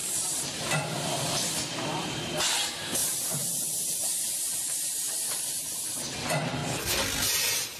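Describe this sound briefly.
Automatic multi-lane vertical packing machine running: a steady air hiss from its pneumatic system.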